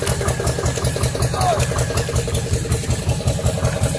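Small motor engine, such as that of an outrigger pump boat, running steadily with a fast, even beat.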